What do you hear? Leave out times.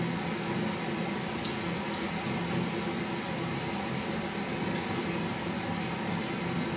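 Steady hum and hiss of background room noise, re-recorded off a TV's speaker, with a few faint high clicks.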